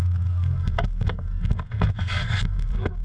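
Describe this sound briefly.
Steady low drone of the fishing boat's engine with water rushing by, and scattered sharp clicks throughout.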